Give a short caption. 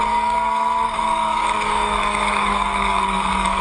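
2008 Yamaha R6's 600 cc inline-four engine running at high revs under hard riding, its pitch rising and falling slowly with the throttle.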